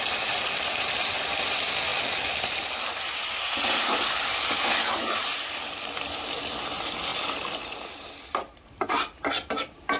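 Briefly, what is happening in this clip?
Curry masala sizzling in a black iron kadai while a metal spatula stirs and scrapes through it.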